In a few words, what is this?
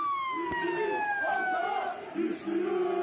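police siren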